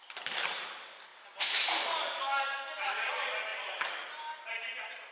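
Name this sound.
futsal game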